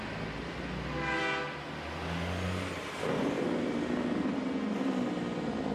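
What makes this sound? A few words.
truck horn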